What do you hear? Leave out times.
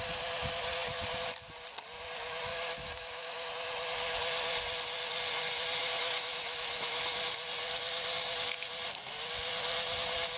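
Small electric motor of a homemade cardboard toy thresher running with a steady high whine while dry stalks are fed into it; its pitch sags briefly a few times.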